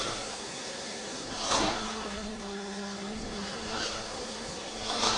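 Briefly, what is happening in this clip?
Five-axis CNC machining centre running with coolant spraying inside its enclosure.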